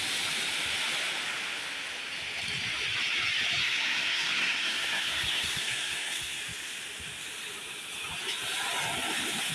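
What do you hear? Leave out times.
Sea waves breaking on a pebble beach and washing up over the stones as a steady hissing rush.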